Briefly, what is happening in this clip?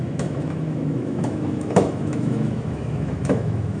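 Irregular clicks and knocks of the plastic fairing panels of a scooter being handled and fitted together, with about six sharper knocks among lighter taps, over a steady low hum.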